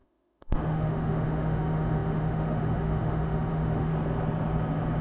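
IGT AVP slot machine running: a steady fan noise with a constant electrical hum, broken just after the start by a brief dropout to silence and a single sharp click.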